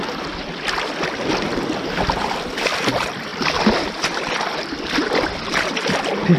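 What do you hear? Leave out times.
Sea water sloshing and splashing around an action camera held at the surface by a swimmer, with irregular surges and wind buffeting the microphone.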